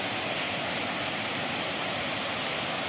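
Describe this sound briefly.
Waterfall in flood, with muddy monsoon water pouring over broad rock ledges and cascades: a steady, even rush of water.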